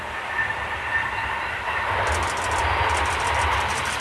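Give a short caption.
A Tobu 6050-series electric train approaching on the track from a distance. Its low rumble and rail noise grow gradually louder.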